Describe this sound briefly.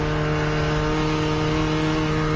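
Mercedes CLA45 AMG race car's turbocharged four-cylinder engine heard from onboard, running hard. The engine note holds and steps several times.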